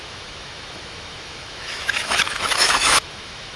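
Broken glass and plastic pieces of a smashed CRT television clattering, played in reverse: a loud crackling rush that builds for about a second and cuts off abruptly, over steady outdoor background noise.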